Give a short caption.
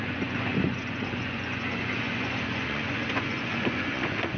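Toyota Sequoia's 4.7-litre V8 engine idling steadily.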